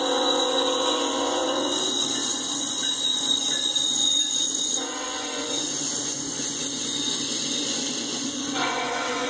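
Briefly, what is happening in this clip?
Diesel freight locomotive's air horn sounding over the rumble of a passing train.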